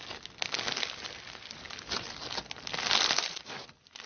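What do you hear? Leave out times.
Slime packed with small beads being squeezed and stretched by hand, a dense run of crackling and crunching.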